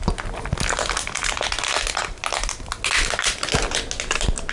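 Metallised foil wrapper of a Pokémon TCG Sword & Shield booster pack crinkling and crackling in the hands in irregular bursts as fingers work at its crimped seal to tear it open.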